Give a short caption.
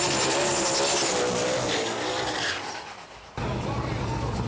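Turbocharged Ford Mustang GT V8 doing a burnout: tyre screech over the revving engine.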